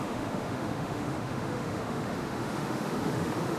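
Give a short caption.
Ocean surf breaking on a sandy beach.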